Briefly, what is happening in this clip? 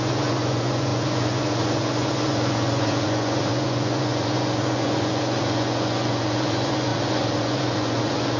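Cirrus SR22's six-cylinder piston engine and propeller running steadily in flight, heard inside the cabin: an even, unbroken drone, a strong low hum with several steady higher tones over it.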